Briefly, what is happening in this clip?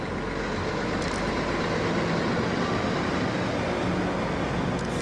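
Heavy tractor-trailer hauling an N700 Shinkansen car by road.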